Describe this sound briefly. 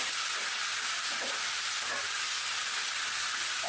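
Seasoned rabbit pieces sizzling as they brown in hot camelina oil in a frying pan, a steady hiss.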